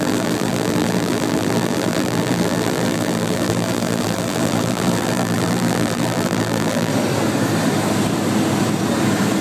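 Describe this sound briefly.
Zenair 601 light aircraft's piston engine and propeller running steadily in flight, heard from inside the cockpit, with a constant hiss of air over the airframe.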